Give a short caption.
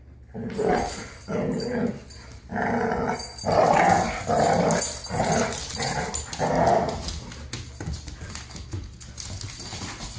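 Caucasian shepherd and boxer-mix puppies growling as they play-fight.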